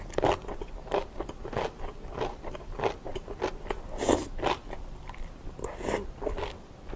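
A person chewing mouthfuls of food close to the microphone: a steady run of quick, irregular wet mouth clicks and smacks, with a couple of louder ones about four and five and a half seconds in.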